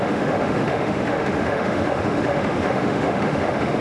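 Large six-cylinder diesel engine running steadily, a loud dense mechanical clatter.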